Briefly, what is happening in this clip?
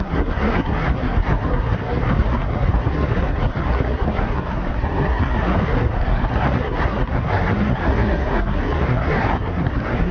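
Wind buffeting the microphone of a camera on a motorcycle cruising at road speed, a steady rumble with the engine and road noise mixed in underneath.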